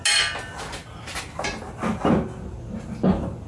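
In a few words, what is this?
spreader hopper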